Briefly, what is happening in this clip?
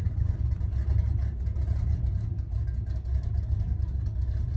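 Vehicle engine and road noise heard from inside a vehicle driving slowly away: a loud, steady, deep rumble.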